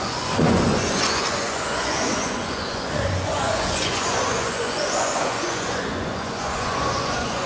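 Electric radio-controlled racing trucks' brushless motors whining, rising and falling in pitch as they accelerate and brake around the track. A single sharp thump comes a little under half a second in.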